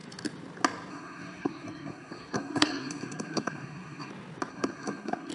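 Small screwdriver working the screws that hold a hard disk drive's spindle motor in the metal base, with light irregular clicks and ticks of metal on metal.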